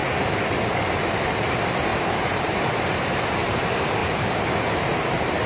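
Muddy floodwater from a burst dam rushing across the ground in a steady, continuous torrent.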